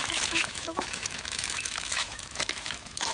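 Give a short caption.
Papaya salad with crab being tossed in a metal bowl with a wooden pestle and a metal spoon: irregular sharp clicks and knocks against the bowl, with wet crinkling of the shredded papaya and crab shells.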